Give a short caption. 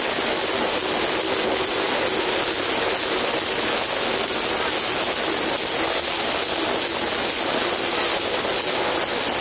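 Motorcycle engines held at high revs as riders circle inside a steel-mesh globe of death, a loud, steady engine noise.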